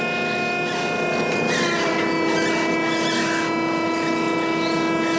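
Herring seiner's engine and deck machinery running with a steady hum and whine as the purse seine pays out; the pitch of the whine shifts slightly about one and a half seconds in.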